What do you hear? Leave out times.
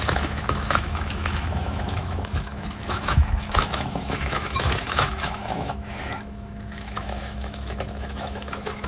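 Crispy battered fried chicken being torn apart by hand and eaten close to the microphone: dense, irregular crackling and crunching of the fried coating, with wet tearing of the meat and chewing, over a faint steady low hum.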